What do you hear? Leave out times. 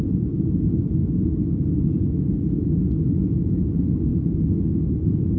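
Aircraft cabin noise in flight: a steady, unchanging low rumble of engines and airflow heard from inside the plane.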